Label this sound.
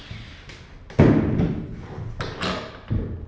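power drill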